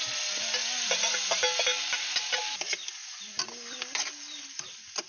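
Chicken pieces sizzling as they hit hot oil in a wok, with a metal spatula clicking and scraping against the pan as they are stirred. The sizzle is loudest in the first few seconds and dies down about halfway through.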